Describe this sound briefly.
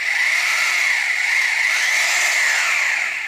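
INGCO rotary hammer drill with a masonry bit, run with no load in the air in separate bursts.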